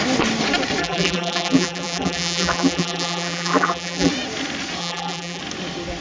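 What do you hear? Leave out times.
Adélie penguin colony: a busy mix of penguin calls, with scattered sharp clicks.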